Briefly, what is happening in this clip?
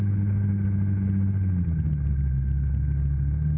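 ATV engine running under way, revving up and easing off again and again with the throttle.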